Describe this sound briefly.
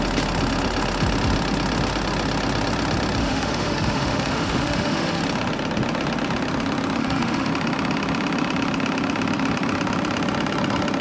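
Diesel injection pump test bench running steadily, driving a Denso four-cylinder rotary injection pump while its test injectors spray fuel into the graduated measuring glasses during calibration.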